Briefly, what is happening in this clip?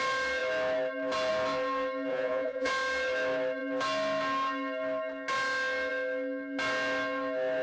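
1817 Paul Revere church bell, swinging in its white oak cradle and ringing.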